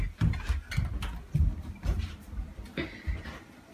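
Footsteps on a wooden floor: soft, irregular low thuds, about two or three a second.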